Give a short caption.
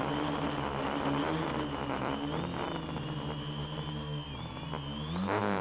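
A quadcopter's electric motors and propellers whining steadily, heard close up through the camera it carries, the pitch wavering a little as it manoeuvres.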